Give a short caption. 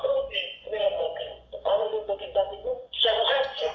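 Speech only: one voice talking in phrases with short pauses, thin and narrow-sounding as if heard over a telephone line.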